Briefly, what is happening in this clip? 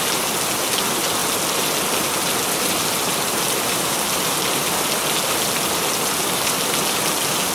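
A steady, even rushing noise like rain on a surface, with fine specks of patter and no pitched sound, unchanging throughout.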